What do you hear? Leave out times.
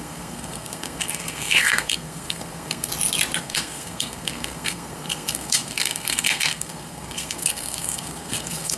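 A pointed craft pick picking at and peeling the paper backing off a self-adhesive sand-painting sheet.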